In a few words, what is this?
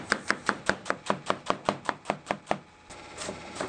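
knife chopping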